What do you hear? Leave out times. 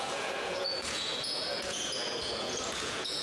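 A basketball bouncing on a hardwood gym floor during live play, with short high sneaker squeaks and players' and coaches' shouts, all echoing in a large sports hall.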